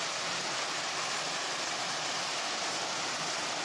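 River water rushing over boulders in small rapids: a steady, even rush with no change in level.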